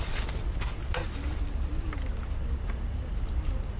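Light handling noises over a steady low rumble of wind on the microphone, with one sharp click about a second in as the bullet and ruler are handled at the bench.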